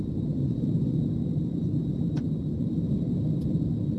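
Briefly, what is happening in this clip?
Steady low rumble of a jet airliner's engines and rushing air, heard inside the passenger cabin as the plane climbs after takeoff, with a few faint ticks.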